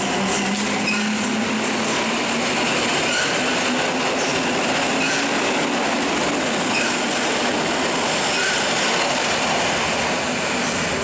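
Koleje Mazowieckie electric multiple unit running along the platform of an underground station, a steady rumble of wheels on rail. A low motor hum is strong at first and fades over the first half.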